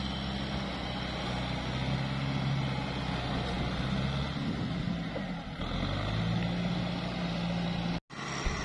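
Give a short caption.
Kubota tractor's diesel engine working under load as it pushes through deep mud, revving up and down several times.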